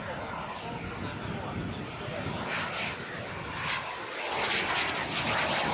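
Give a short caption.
The twin JetCat P200 model turbojets of a jet-powered Colomban Cri-Cri running through a flying display.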